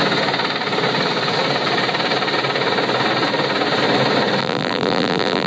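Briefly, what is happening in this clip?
Large military helicopter flying low and hovering close overhead.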